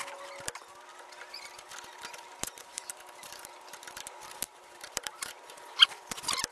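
Small metallic clicks, taps and scrapes of drum brake shoe hardware being handled and fitted onto the backing plate, with a sharper metal clink about five and a half seconds in, over a faint steady hum.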